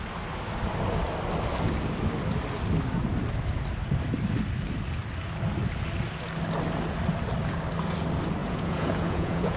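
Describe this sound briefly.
Wind on the microphone over open sea water.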